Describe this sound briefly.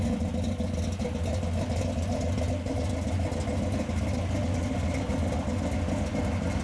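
A modified Chevrolet Vega wagon's engine running at low speed with a deep, steady, low-pitched note as the car rolls slowly past.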